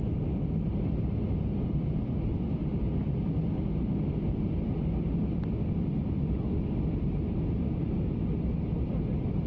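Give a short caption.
Steady cabin noise of an airliner in flight, the even rumble of engines and rushing air heard at a window seat.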